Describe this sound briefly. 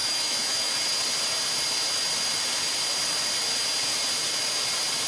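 Dust-extraction vacuum running steadily, drawing air through the hose of a hand sanding block during dry sanding of primer: an even hiss with a thin steady high whine over it.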